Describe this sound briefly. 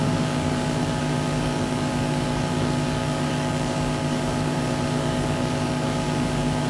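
Steady electrical hum with a faint hiss.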